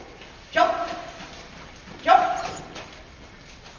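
A dog barking: two sharp barks about a second and a half apart.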